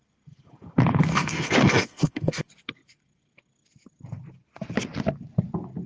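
Kittens scuffling and play-fighting against the camera, their fur brushing and rubbing on the microphone: a loud rustling burst about half a second in, scattered taps, then more scuffling near the end.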